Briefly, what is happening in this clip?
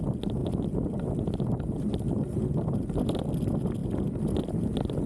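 Mountain bike riding over a rough grass trail: a dense low rumble with irregular rattling ticks throughout, plus wind on the microphone. The rattle is the handlebar-mounted action camera shaking in its loose mount.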